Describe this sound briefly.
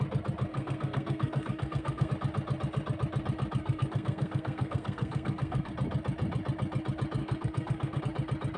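Outrigger fishing boat's engine idling, loud and steady with a rapid, even pulse.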